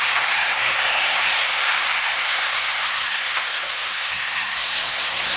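Fish pieces deep-frying in a pan of hot oil, sizzling steadily, loudest at the start as another piece goes in and easing off a little after.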